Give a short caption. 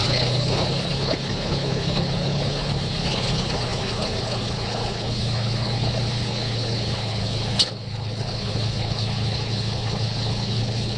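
Side-by-side UTV engine running steadily at low trail speed, heard from on board.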